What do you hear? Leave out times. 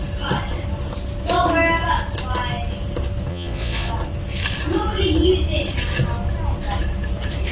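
Fingers squeezing and rubbing chopped red onion and dried red chillies together against a plate: faint, intermittent rustling and squishing. Faint voices are heard now and then behind it.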